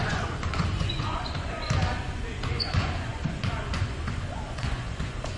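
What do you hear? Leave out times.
Several basketballs bouncing on a hardwood gym floor, irregular thumps overlapping throughout, with indistinct voices of players in the background.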